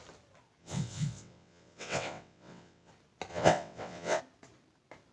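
Handling of a cardboard product box and plastic packaging during an unboxing: a string of short rustles and scrapes, with one sharp knock about two-thirds of the way through as the action camera in its plastic case is lifted out.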